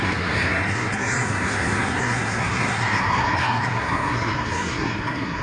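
Steady, faint city ambience: a distant traffic hum with a few faint bird chirps.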